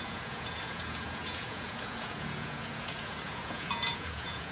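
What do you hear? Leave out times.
Insects trilling steadily in a high, unbroken tone.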